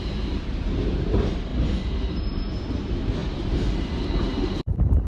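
Hong Kong double-decker tram running along the street, heard from its upper deck: a steady rumble and rattle of wheels on the rails with a faint thin squeal. It cuts off abruptly about four and a half seconds in, and wind buffeting the microphone follows.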